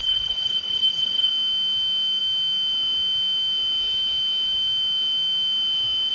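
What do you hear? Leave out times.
ZCUT-220 ultrasonic velcro punching and cutting machine giving off a steady high-pitched whine.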